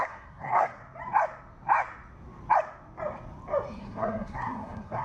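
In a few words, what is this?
dog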